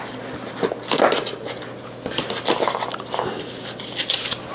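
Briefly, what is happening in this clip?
A small cardboard box being opened and its packaging handled: scattered rustling and small clicks.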